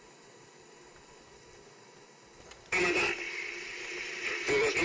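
Steady hiss, then about three seconds in, loud, harsh, distorted playback audio from a video clip cuts in abruptly.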